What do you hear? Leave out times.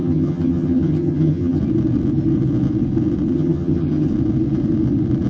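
Steady cabin noise of a Boeing 767-300ER in descent: a constant low rumble of engines and airflow heard from a window seat over the wing.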